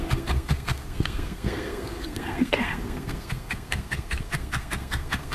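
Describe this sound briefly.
Felting needle jabbing rapidly and steadily into a ball of wool over a foam pad: a quick, even run of soft pokes with dull thuds of the pad against the table.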